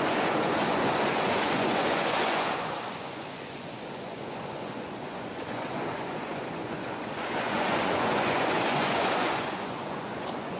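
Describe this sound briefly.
Sea waves breaking on a beach.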